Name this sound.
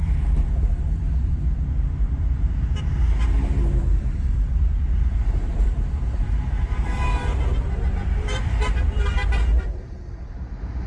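car horn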